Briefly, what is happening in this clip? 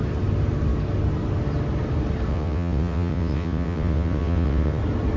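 Airbus A320 airliner's jet engines giving a steady low rumble as the aircraft climbs out after takeoff.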